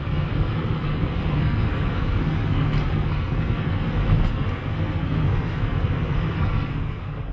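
Road noise inside a moving car's cabin at highway speed: a steady low rumble of tyres and engine, fading out near the end.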